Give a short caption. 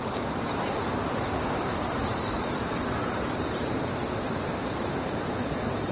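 Steady rushing of a shallow, rocky mountain stream.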